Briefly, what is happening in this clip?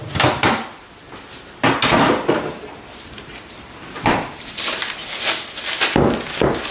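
Refrigerator and bowl handling: a series of knocks and clatters as the fridge is rummaged, a mixing bowl is lifted out, and the bowl is set down on the counter.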